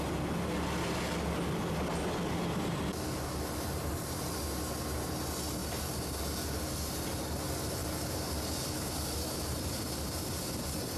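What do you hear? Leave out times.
Diesel passenger train moving slowly along a station platform, with a steady rumble of wheels on rails and running gear.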